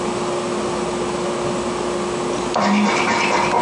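A scratch-off lottery ticket's coating being scraped with a handheld scraper, a short spell of scratching near the end, over a low steady hum.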